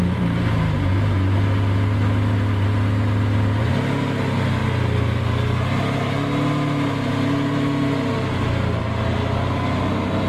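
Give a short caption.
Lamborghini Aventador LP700-4's V12 engine running just after start-up.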